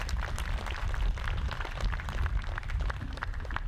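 Wind rumbling on the microphone, with scattered sharp clicks throughout.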